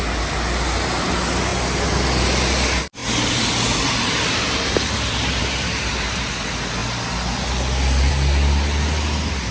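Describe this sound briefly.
Road traffic on a wet street.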